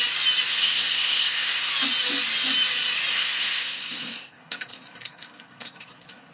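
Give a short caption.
Angle grinder grinding a steel blade. It runs in three long passes, its pitch wavering with the load, and each pass ends with the motor winding down. In the gaps, light clicks and knocks come from the clamps holding the blade being shifted.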